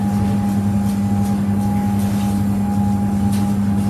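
Steady low electrical hum, one unchanging pitch with a fainter higher overtone, with a few faint light ticks.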